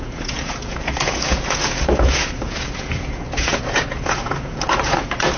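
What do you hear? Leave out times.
Crinkling and tearing of wrapping and foil card packs as a Panini Prizm baseball hobby box is opened and a pack is ripped open, with a few sharp knocks in between.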